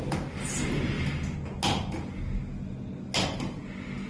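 Fuji lift's car-call buttons being pressed on a stainless-steel panel: about five separate clicks, the loudest two about one and a half and three seconds in, over a steady low hum.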